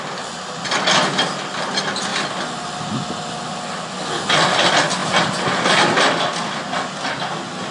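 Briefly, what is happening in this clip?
Link-Belt hydraulic excavator with a demolition grapple working a pile of rubble and steel beams: its engine runs steadily while debris clatters and scrapes several times as the grapple digs and drops material.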